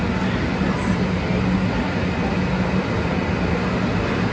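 Boeing 737 jet engines idling as the airliner taxis: a steady rumble with a steady low hum.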